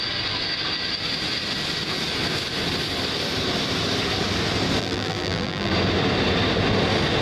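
NSW C35 class steam locomotive 3526 passing close by, tender-first, as a steady noisy rumble that grows louder over the last few seconds.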